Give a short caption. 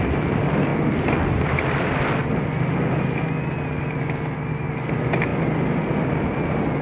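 Snowmobile running along the trail at a steady cruising speed, its engine holding an even pitch, with a few brief knocks.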